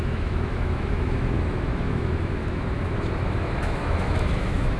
walking in the Songjiang Rd.., Traffic Sound, toward to Minzu E. Rd., Binaural recordings, Zoom H4n+ Soundman OKM II
Taipei City, Taiwan, 20 January 2014, ~15:00